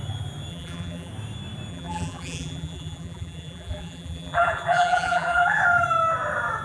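A rooster crowing once, one long call in several joined parts lasting about two and a half seconds, starting about four and a half seconds in.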